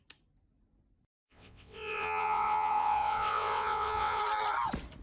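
A few light taps, then about two seconds in a dog lets out one long, steady howl lasting about three seconds that cuts off abruptly.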